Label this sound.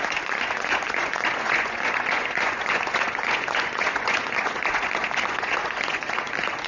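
applause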